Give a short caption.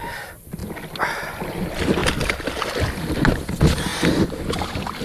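A bass being played and landed from a fishing kayak: a baitcasting reel cranking, water splashing as the fish is brought alongside, and irregular knocks and rustles of the rod and gear against the hull.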